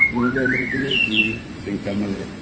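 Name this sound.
bird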